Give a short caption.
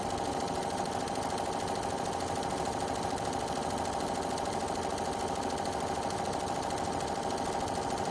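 Multi-needle computerized embroidery machine sewing on sequins with its sequin device, running at a fast, steady stitching rate.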